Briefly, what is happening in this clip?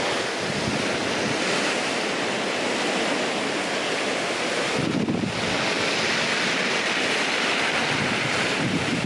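Sea waves breaking and washing on a pebble beach, with wind buffeting the microphone.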